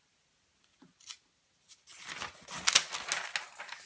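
Brisk, uneven rubbing as handwritten marker working is wiped off a whiteboard. It starts about two seconds in, after a couple of faint taps.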